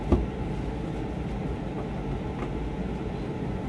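Steady room hum with one sharp knock about a third of a second in and a couple of faint ticks later.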